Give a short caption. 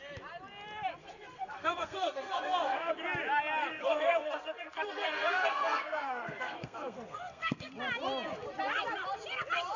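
Several voices shouting and calling over one another outdoors during a football match, players and people on the touchline, with no pause.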